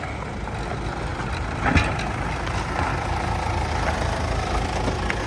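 A four-wheel-drive's engine idling, a steady low rumble, with one short knock about one and a half seconds in.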